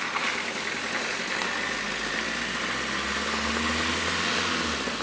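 Low steady hum of a motor vehicle's engine, swelling from about two seconds in and fading away near the end.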